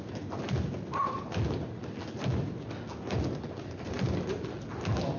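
Feet stepping and stomping on a hollow wooden exercise platform during knee-lifts, a dull thud a little more than once a second in a steady rhythm.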